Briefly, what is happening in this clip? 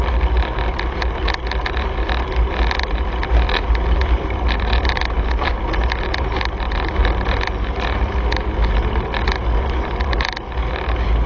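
Wind buffeting the microphone of a bike-mounted action camera while riding, with tyre rumble on pavement and frequent clicks and knocks from the bike over bumps.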